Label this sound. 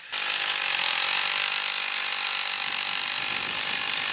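hammer drill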